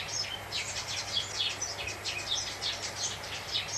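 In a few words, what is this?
sparrow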